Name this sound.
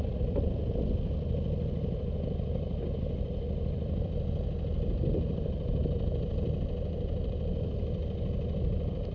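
aircraft engine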